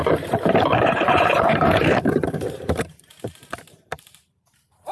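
Close rustling and scraping noise on the microphone, fading about three seconds in to a few faint clicks and a brief gap of silence.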